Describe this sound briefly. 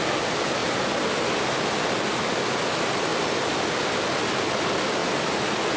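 Snowmelt mountain stream rushing and splashing down a small cascade over boulders, a steady, even roar of white water.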